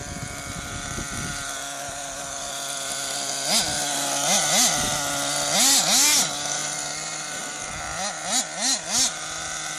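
Nitro RC monster truck's small two-stroke glow-fuel engine running at a steady idle buzz, blipped in short revs that rise and fall: once at the start, a few between about three and a half and six seconds in, and four quick blips near the end.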